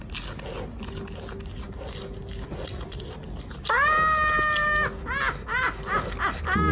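A woman's shrill, high-pitched laughter starts suddenly about halfway through: one drawn-out shriek, then a run of short rising-and-falling whoops. Before it there is only faint, low background noise.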